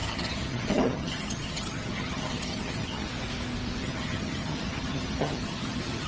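Room tone with a steady low electrical hum, broken by two soft knocks, one about a second in and another about five seconds later.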